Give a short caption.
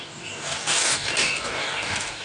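Small birds chirping in short repeated calls, with a few knocks and scrapes as a metal peka pan and fire tools are handled over the embers of a wood-fired hearth.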